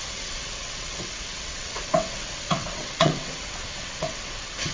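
Shredded-chicken empada filling sautéing with a steady sizzle in a stainless steel pot while a wooden spoon stirs it, knocking against the pot several times.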